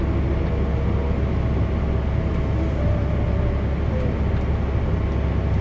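Steady low drone of a tractor's engine heard inside its cab, running beside a John Deere 9670 STS combine that is harvesting soybeans.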